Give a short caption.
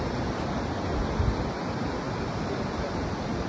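Steady wind rushing, with irregular low buffeting where it hits the microphone.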